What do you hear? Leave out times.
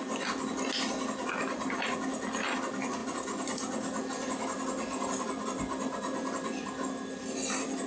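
A vintage iMac G3's disk drives working as the Linux installer loads: a steady low hum with scattered scratchy clicks and seeks.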